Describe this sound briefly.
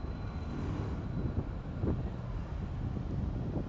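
Tram rolling past on street rails.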